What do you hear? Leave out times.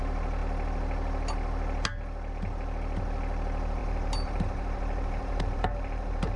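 An engine running at a steady speed.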